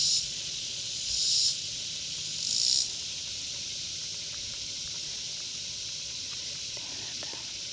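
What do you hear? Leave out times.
Cicadas singing in chorus.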